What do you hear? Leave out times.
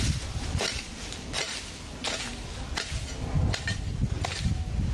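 A broad-bladed hoe chopping into grassy ground to clear weeds.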